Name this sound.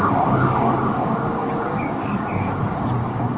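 siren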